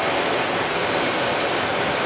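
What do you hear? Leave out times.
Steady, even background hiss with no clear source.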